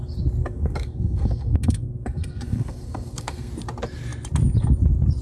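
Wrench on a long handle working a belt tensioner's mounting bolt loose: scattered metallic clicks, creaks and scrapes of the tool on the bolt, with louder rumbling handling noise about four and a half seconds in.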